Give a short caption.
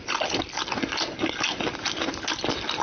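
Close-miked eating of creamy spicy instant noodles: wet chewing and mouth clicks throughout.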